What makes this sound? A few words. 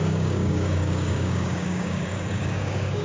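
gas torch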